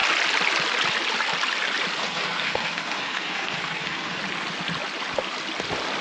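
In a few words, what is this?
stream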